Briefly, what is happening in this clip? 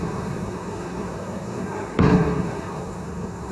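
Aerial firework shells bursting.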